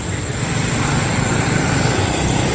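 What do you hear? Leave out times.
A motor vehicle passing.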